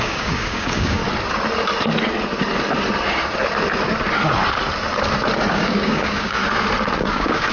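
Mountain bike riding down a rough double-black trail: tyres running over dirt and rocks, with irregular knocks and rattles from the bike. A short, loud, rising squeak comes just before the end.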